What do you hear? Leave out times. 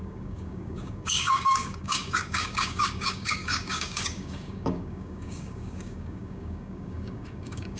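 Clicks and scrapes of a plastic LED bulb housing being handled.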